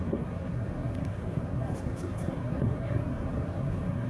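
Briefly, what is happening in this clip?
Hands kneading soft, wet dough in an enamel bowl: quiet squishing with a few sharp knocks of hand against the bowl, over a steady background hum.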